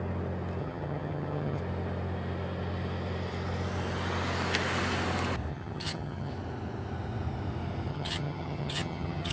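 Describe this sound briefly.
Car driving past, likely the red 2011 Toyota Corolla on screen.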